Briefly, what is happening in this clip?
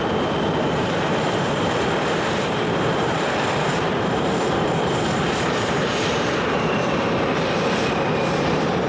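Sikorsky Seahawk helicopter flying past low, its twin turboshaft engines whining over the steady rush of the rotor.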